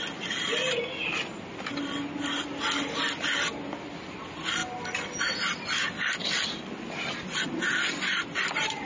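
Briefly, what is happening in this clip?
Raw green banana being peeled and sliced on a boti, the upright curved blade of a Bengali floor cutter: a run of faint, irregular cutting and scraping clicks as the fruit is drawn against the blade.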